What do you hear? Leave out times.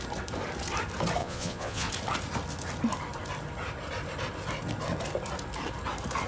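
Boxer dogs panting as they play together with a tug toy.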